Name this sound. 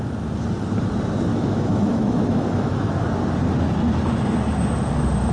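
traffic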